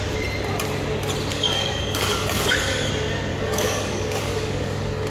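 Badminton rackets hitting a shuttlecock during a doubles rally: several sharp hits spaced about a second apart, with short squeaks of shoes on the court floor. A steady low hum runs underneath.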